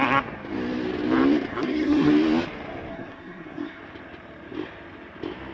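Dirt bike engine revving hard with a wavering pitch for about three seconds, then dropping to a quieter low run with short throttle blips.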